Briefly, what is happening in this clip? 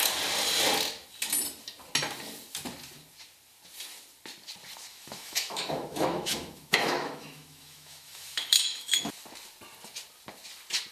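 Metal clinks, knocks and scraping as small tabs are taken off a bare Early Bronco door and the loose door is handled.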